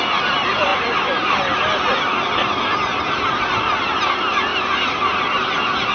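A large flock of gulls calling all at once, many short cries overlapping into a continuous chorus.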